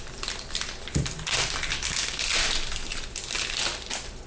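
Foil trading-card pack wrapper crinkling in the hands as it is opened and handled: faint, irregular crackles.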